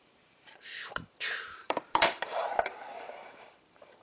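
Trading cards being handled on a tabletop: two quick sliding swishes about a second in, then a few light taps and clicks with soft rustling as the stack is squared up.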